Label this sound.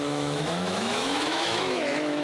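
car engine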